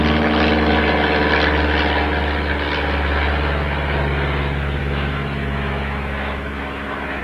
Soundscapes > Other
Small plane flyover 1
A small plane, most likely a Cessna, flies over the Riverdale neighbourhood of Whitehorse, Yukon on an August evening at around 10 p.m. Both the international airport and the Schwatka Lake float plane base are located near the neighbourhood, so small planes are constantly criss-crossing the local airspace at relatively low altitudes. Recorded on a Zoom H2n in 150-degree stereo mode.
plane, aviation, aircraft, flyover, yukon, propeller, field-recording, airplane, cessna